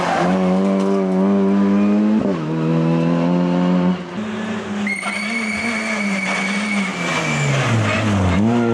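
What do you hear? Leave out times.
Opel Adam rally car engine revving hard through its gears, the pitch climbing and falling again and again as it brakes and accelerates through bends; the sound breaks off and resumes several times.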